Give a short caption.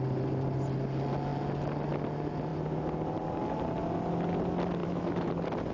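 Car engine heard from inside the cabin during an autocross run.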